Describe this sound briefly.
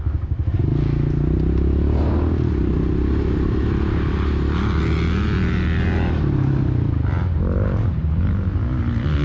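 Honda CRF125F's single-cylinder four-stroke engine running as the bike is ridden, its pitch rising and falling over and over with the throttle.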